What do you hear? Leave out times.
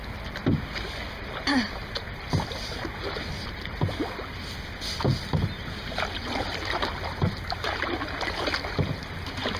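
Canoe paddling: paddle strokes dipping into calm water.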